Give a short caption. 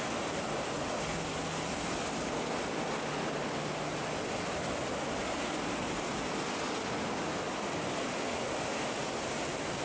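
Heavy surf breaking and rushing continuously, swelling and easing as the waves roll through, with wind on the microphone.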